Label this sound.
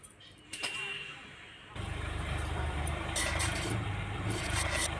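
ladle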